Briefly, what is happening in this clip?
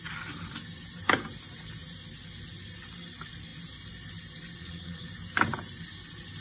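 Kitchen tap running into a stainless-steel sink while crabs are washed, with a few sharp clicks of shell being handled.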